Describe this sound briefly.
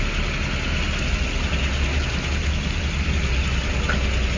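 Diesel engine of heavy construction machinery running steadily.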